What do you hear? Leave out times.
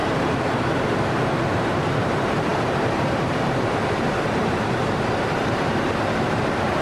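Steady, loud in-flight cockpit noise of a Boeing 707-airframe jet: a constant rush of airflow and engine noise with no changes.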